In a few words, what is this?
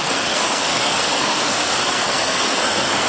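river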